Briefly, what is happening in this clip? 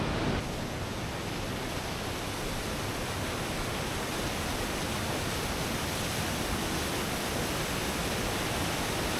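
Rushing water of a mountain valley stream cascading over rocks, a steady full hiss.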